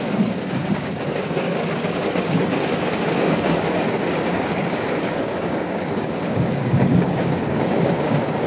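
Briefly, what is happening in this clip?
Heavy rain hitting a car's roof and windows, heard from inside the cabin, with the low rumble of the car and traffic beneath.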